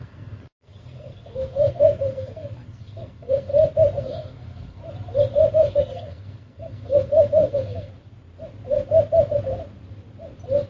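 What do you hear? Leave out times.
A dove cooing.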